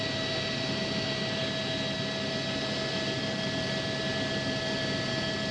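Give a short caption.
Helicopter in flight heard from inside the cabin: steady engine and rotor noise with a constant high whine made of several steady tones.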